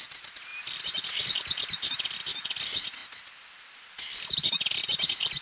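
Rock bunting calling: runs of thin, high chirps in two bouts, with a short pause just before the halfway point of the second half.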